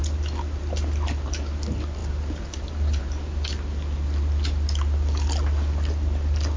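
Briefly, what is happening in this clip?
A person chewing fried fish and rice eaten by hand: soft close-up mouth clicks and smacks, scattered irregularly, over a steady low hum.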